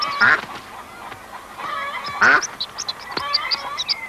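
Domestic duck quacking twice, about two seconds apart, with a flurry of short high chirps and peeps a second or so after the second quack.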